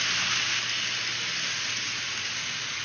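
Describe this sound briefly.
Plarail Advance toy trains and N-gauge model trains running on their track: a steady hissing rattle of wheels on rails over a low electric-motor hum.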